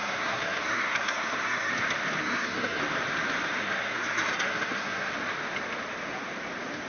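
Steady rolling noise of a 5-inch gauge ride-on model train running along its track, with a few light clicks from the wheels and rails.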